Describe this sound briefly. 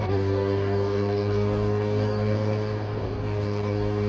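Honda CBR motorcycle engine accelerating up through the gears.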